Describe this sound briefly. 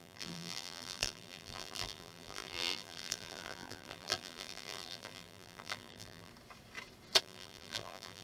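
Small plastic Playtive building bricks being picked from a felt mat and pressed together by hand: scattered light clicks and ticks.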